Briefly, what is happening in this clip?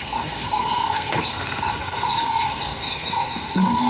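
Wild birds calling: a short note repeated many times and small rising chirps, over a faint natural background hiss.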